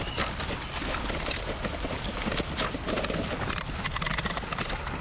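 Bicycle jolting over a rough, rubble-strewn dirt road: a dense, continuous clatter of knocks and rattles over a steady rumble of wind on the microphone.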